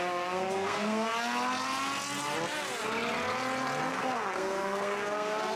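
A car's engine accelerating hard through the gears: its pitch climbs steadily and drops sharply at two upshifts, about two and a half and four seconds in.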